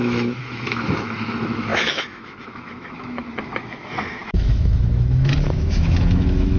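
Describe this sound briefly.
Volvo 740 accelerating hard up a gravel road toward the microphone.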